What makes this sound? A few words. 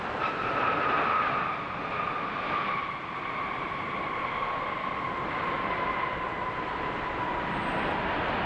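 jet airliner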